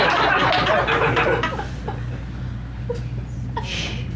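Audience laughter and chuckles, loudest at the start and dying away by about two seconds in, over a steady low hum.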